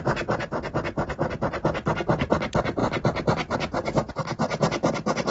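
A coin scratching the scratch-off coating from a paper scratchcard in quick, even strokes, faint, stopping just before the end.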